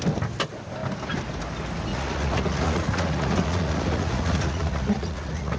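Off-road 4x4's engine running under a steady low rumble heard from inside the cab, with the cab knocking and rattling over rough trail; a couple of sharp knocks come in the first second.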